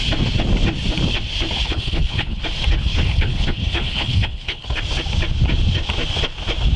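Narrow-gauge steam locomotive working past with a loud, steady hiss of escaping steam over the low rumble of the train.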